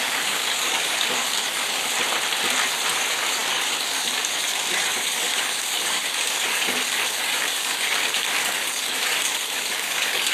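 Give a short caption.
Heavy rain pouring onto pavement and streets, a steady hiss of falling water.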